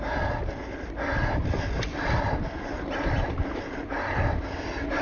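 A mountain biker's heavy breathing from hard racing effort, about one breath a second, over a steady low rumble.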